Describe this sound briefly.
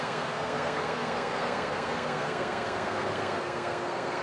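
Liebherr LTM 1750-9.1 mobile crane's diesel engine running steadily at idle, a continuous drone with small shifts in pitch.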